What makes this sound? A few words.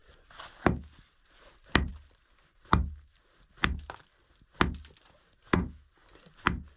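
pickaxe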